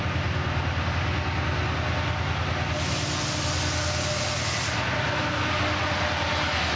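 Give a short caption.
Train approaching and running by.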